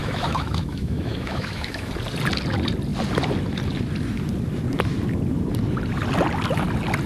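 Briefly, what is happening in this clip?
Shallow saltwater sloshing and lapping around a wading angler's legs, with wind buffeting the microphone and scattered small splashes as a hooked spotted seatrout is brought in.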